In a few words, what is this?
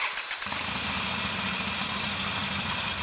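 motorcycle engine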